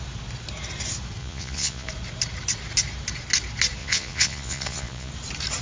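Wooden craft stick stirring runny paint mix in small paper cups: faint, scattered light clicks and scrapes of the stick against the cups, over a steady low hum.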